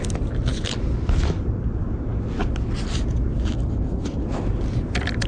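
Irregular crunching footsteps and scrapes over a steady low rumble.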